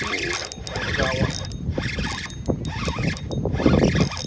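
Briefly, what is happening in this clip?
Spinning reel being cranked, its mechanism clicking and rattling.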